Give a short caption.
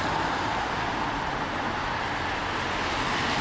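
Street traffic.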